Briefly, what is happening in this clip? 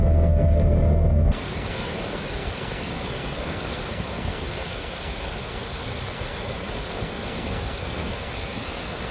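Steady low rumble and a faint steady drone inside the passenger saloon of a moving diesel multiple-unit train.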